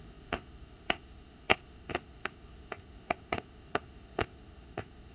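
About a dozen sharp, unevenly spaced clicks, two or three a second, from a plastic DVD case being handled and picked at with the fingers as its wrapping is opened.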